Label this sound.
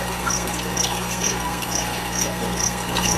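aquarium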